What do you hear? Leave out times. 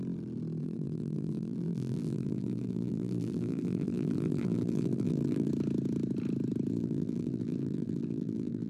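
Radio-controlled model airplane's engine running as it lands and taxis in.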